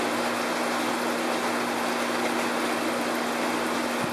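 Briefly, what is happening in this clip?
Steady hiss of rain falling on open water and land.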